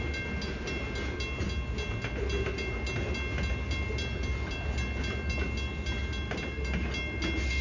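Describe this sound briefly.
Loaded covered grain hopper cars of a freight train rolling past at low speed. The wheels clack over the rail joints under a steady low rumble, with several sharp clanks from the cars.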